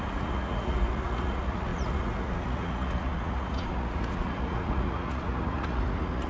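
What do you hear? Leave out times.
Steady road traffic noise on a city street, with cars passing continuously.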